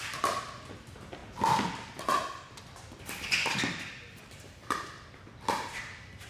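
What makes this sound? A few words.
pickleball paddle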